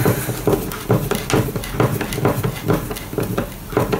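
Hand screwdriver turning a small screw into a plywood frame, a run of faint small clicks and creaks, about three or four a second, as the screw is tightened.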